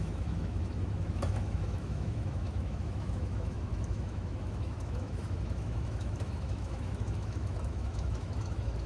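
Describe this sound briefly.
Coffee being poured through a cloth coffee sock into metal mugs, over a steady low background hum.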